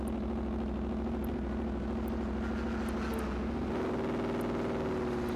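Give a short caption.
Aprilia RSV4 Factory's V4 engine through an SC-Project CRT exhaust, running loud at low, steady revs.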